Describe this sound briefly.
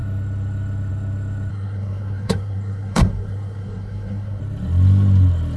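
A pickup truck's engine runs as it drives along a dirt road.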